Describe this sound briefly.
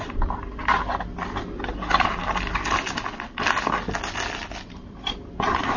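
Small cardboard box being slid open and accessories in clear plastic bags handled: irregular rustling and crinkling of plastic packaging, with light scrapes and taps.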